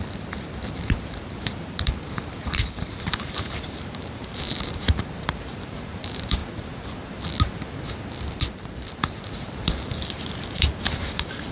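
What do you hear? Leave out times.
Small side-cutting nippers snipping photo-etched metal parts off their fret.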